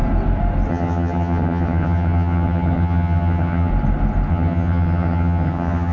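Diesel engine of an inland tanker ship running steadily under load as it travels upstream, with an even, rapid pulsing of about six beats a second.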